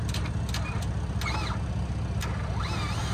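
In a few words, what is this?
car engine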